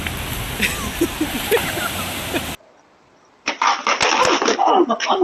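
A laugh over steady outdoor noise, a short break, then sharp knocks and clatter about four seconds in as a rider falls off a longboard onto concrete, with people crying out "Oh!".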